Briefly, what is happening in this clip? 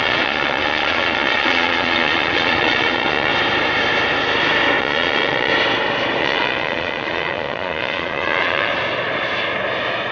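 Airbus H135 (Juno HT1) helicopters with twin turbines and a shrouded Fenestron tail rotor flying low past. First one passes loud and close overhead.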